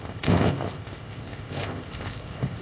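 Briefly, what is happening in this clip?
Handling of a leather handbag with metal chain straps.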